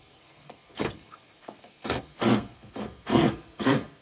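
Cordless drill run in about six short bursts, the motor spinning up and down each time, starting about a second in and coming quicker and louder toward the end.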